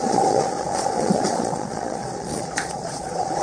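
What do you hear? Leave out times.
Sea water washing and sloshing against a rocky shore, a steady rushing noise.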